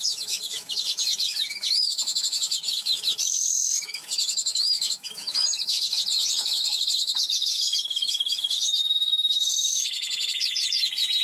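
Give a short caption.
Norwich canary singing.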